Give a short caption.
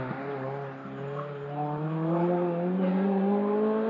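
Honda Civic Type R rally car braking hard into a tight chicane.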